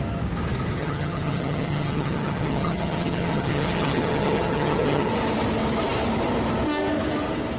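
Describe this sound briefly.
Diesel-hauled passenger train passing close by.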